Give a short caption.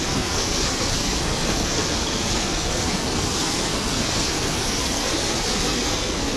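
River in flood rushing past in a steady, unbroken torrent of muddy water, swollen and overflowing after a downpour.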